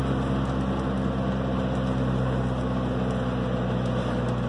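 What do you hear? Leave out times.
Vehicle engine running steadily under way, heard from inside the cabin over road noise.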